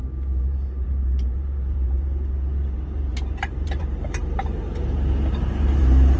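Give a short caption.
Steady low vehicle rumble heard from inside a truck cab.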